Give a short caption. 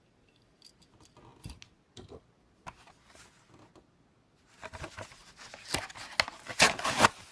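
A few light clicks.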